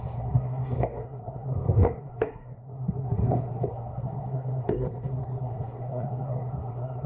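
Kitchen knife cutting raw potatoes on a cutting board: about six sharp, irregular knocks of the blade on the board, a second or so apart, over a steady low hum.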